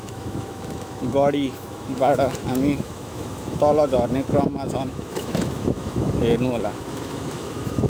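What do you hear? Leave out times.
A person talking in short phrases over a steady low rumble.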